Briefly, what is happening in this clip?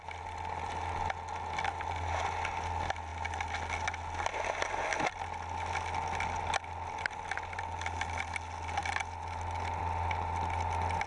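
Submersible dredge pump and suction nozzle running, heard underwater: a steady machine hum and whine with scattered clicks and knocks as sediment is drawn into the nozzle.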